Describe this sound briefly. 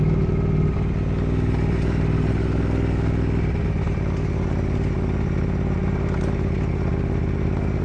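Ducati Multistrada 1200S's L-twin engine running steadily under way, heard from the bike.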